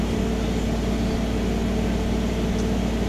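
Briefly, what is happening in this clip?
Steady low hum with a faint hiss and no distinct events.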